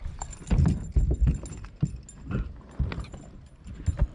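Handling noises in a boat: irregular knocks, thumps and clothing rubbing on the microphone as a caught fish is lifted aboard and grabbed, with the rod knocking about.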